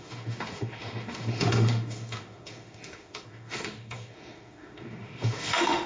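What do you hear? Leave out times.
Scattered plastic clicks, knocks and rattles of hands working inside an opened APC Back-UPS, pulling the wiring off the sealed lead-acid battery and handling the battery.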